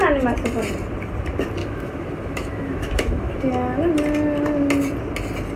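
Spoons clinking and scraping on steel plates during a meal, with scattered sharp clicks. A voice trails off at the start, and a little past halfway someone sings one held note for about a second and a half.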